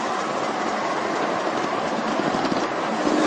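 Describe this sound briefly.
Ride-on live steam 4-4-2 Atlantic locomotive and its riding car running along the track, with a steady noise from the moving train.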